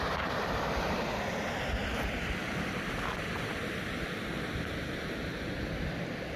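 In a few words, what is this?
creek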